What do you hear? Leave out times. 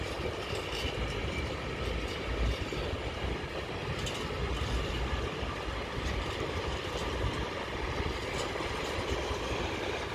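A freight train of rail tank wagons rolling steadily past, its wheels making a continuous rumble on the rails with scattered clicks.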